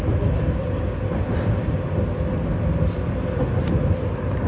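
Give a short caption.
Tram running on its rails, heard from inside the car: a steady low rumble of wheels with a faint motor hum.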